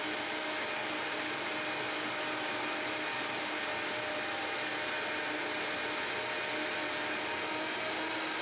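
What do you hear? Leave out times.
High-speed countertop blender switched on and blending a thick green smoothie.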